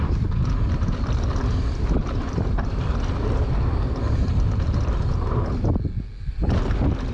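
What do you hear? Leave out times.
Steady rushing wind noise on the microphone with a low rumble of tyres on a dirt trail, as a bike rides down the trail.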